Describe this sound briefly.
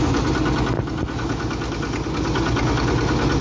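Quick H-140R mini rice combine harvester running steadily as it works through the rice.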